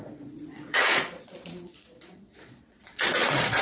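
Packing tape ripped off a handheld tape dispenser: a short rip about a second in, then a longer, rougher one starting near the end.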